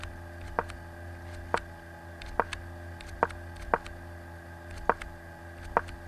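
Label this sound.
clicks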